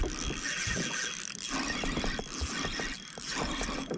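Fishing reel clicking in short irregular ticks while a hooked bream is played in.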